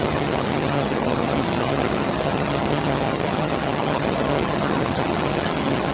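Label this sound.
river rapids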